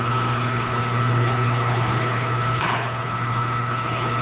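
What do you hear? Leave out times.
Steady electric motor hum of a vehicle lift's hydraulic pump raising the car.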